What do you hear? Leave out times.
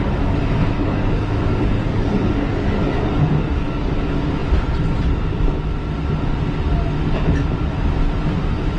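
Diesel railcar running along the line: a steady engine drone under rolling wheel noise.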